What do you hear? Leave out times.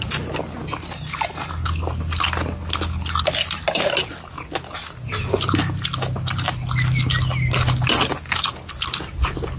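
Close-up eating sounds: chewing, lip smacking and crunching as people eat chicken, fish and rice with their hands, in many short irregular clicks and smacks.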